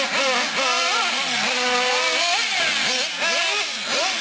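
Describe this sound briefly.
Two radio-controlled off-road cars racing, an Associated RC8 1/8-scale buggy and an Ofna short course truck. Their motors rev up and down over and over, with two high pitches that rise and fall and overlap.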